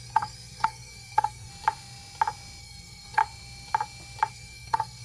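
Fujitsu MHK2048AT 2.5-inch laptop hard drive clicking in a steady rhythm, about twice a second, over a low steady hum. This is the repeated head clicking typical of a failing drive.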